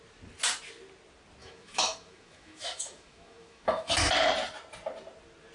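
Kitchen utensil knocking and scraping against a nonstick air fryer basket as chicken pieces are turned: about six separate clicks and knocks, the loudest a heavier knock with a dull thud a little past three and a half seconds in.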